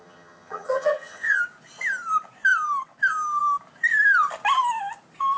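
Dog whining: a series of about nine high whines, each sliding down in pitch, starting about half a second in.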